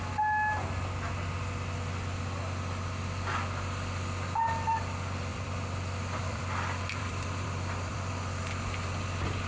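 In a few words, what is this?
warning beeper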